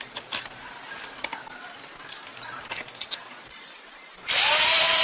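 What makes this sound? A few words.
grinder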